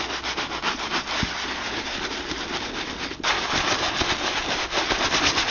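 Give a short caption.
Stiff-bristled wooden-handled brush scrubbing saddle soap lather into a leather boot upper, in quick back-and-forth strokes.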